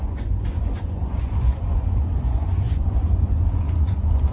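Rajdhani Express passenger train running at speed, heard from inside the coach as a loud, steady low rumble.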